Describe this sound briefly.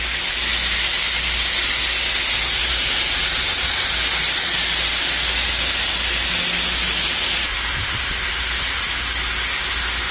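Seasoned steaks sizzling in hot oil on a ridged grill pan.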